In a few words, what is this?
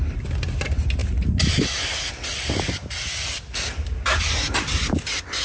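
aerosol spray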